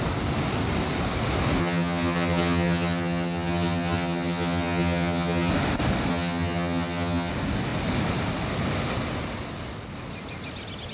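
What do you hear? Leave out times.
White-water rapids on a large river, a steady heavy rush of water.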